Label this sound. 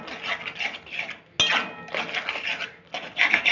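spatula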